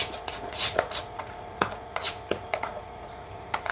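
Metal spoon clinking and scraping against a stainless steel bowl while stirring thick semolina and mango batter, in irregular strokes two or three a second.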